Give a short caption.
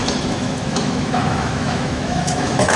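Plastic push-button switch units and a screwdriver being handled on a wooden bench while wiring: scattered clicks and knocks.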